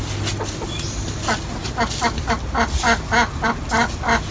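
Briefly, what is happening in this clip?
Domestic hens clucking.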